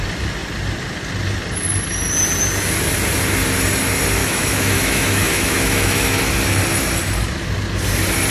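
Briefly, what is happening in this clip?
A motor vehicle engine running out of sight: a steady low hum.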